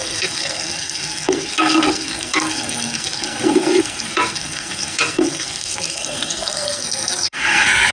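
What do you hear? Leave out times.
Food frying in oil in an aluminium pot, sizzling steadily.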